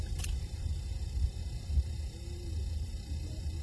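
Low, steady wind rumble on a handheld phone's microphone out on the ice, with two faint clicks just after the start.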